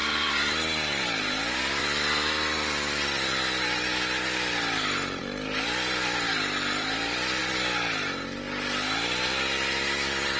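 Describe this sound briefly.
Small two-stroke chainsaw engine of a homemade all-wheel-drive motorcycle running under way.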